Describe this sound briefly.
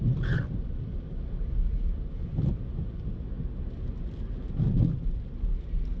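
Car interior while driving on a wet road.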